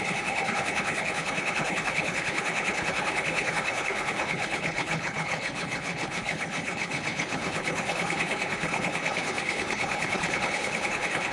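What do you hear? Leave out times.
Multi-needle embroidery machine. First come scattered clicks and knocks as the hoop is fitted back on.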